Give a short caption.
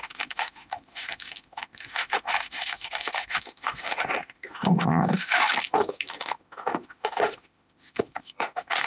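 Cardboard hobby box and foil pack wrapping being torn open and crinkled by hand.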